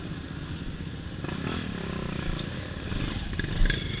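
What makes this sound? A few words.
dirt bike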